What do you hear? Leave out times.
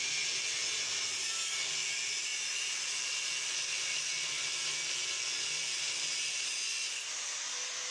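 Angle grinder running with its disc against a steel angle-bar frame, grinding the metal in one long, steady pass.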